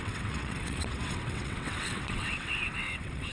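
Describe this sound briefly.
Wind rushing over a harness-mounted camera's microphone in paraglider flight, a steady low rumble.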